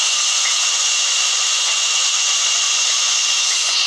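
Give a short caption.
Sawmill band saw running steadily and cutting through a log, a continuous high rushing noise of the blade in the wood.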